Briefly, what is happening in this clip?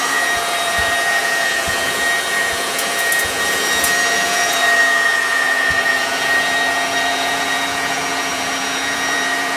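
1971 Hoover Junior 1354A upright vacuum cleaner running steadily with a constant whine, sucking through its hose and crevice nozzle.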